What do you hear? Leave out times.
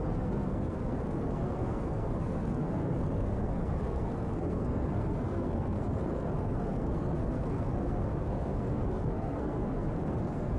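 Honda VTR250 motorcycle riding at road speed, heard as a steady rush of wind and road noise on a handlebar-mounted phone microphone.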